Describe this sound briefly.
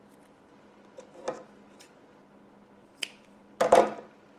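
Scissors snipping through yarn: a few light blade clicks.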